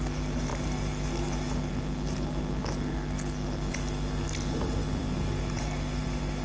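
A man eating rice by hand from a steel plate: chewing and mouth sounds with scattered soft clicks, over a steady low hum.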